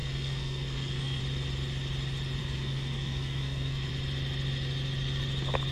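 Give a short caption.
Steady drone of a light helicopter's engine and rotor heard inside the cabin.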